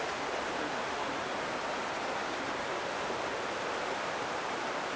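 Steady, even rushing noise with no breaks or distinct events.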